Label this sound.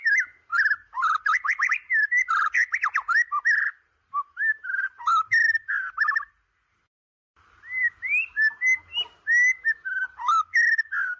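white-rumped shama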